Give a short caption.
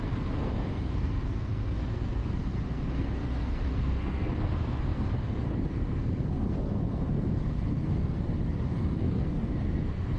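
Honda Twister 250 motorcycle's single-cylinder four-stroke engine running steadily while riding along, mixed with wind rushing over the microphone.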